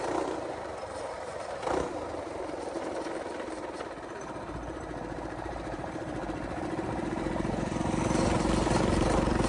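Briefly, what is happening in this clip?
Coleman BT200X mini bike's small engine under way.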